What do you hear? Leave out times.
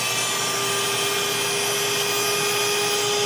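NutriMill electric grain mill running and grinding red popcorn kernels into cornmeal, a steady motor whine with several high tones.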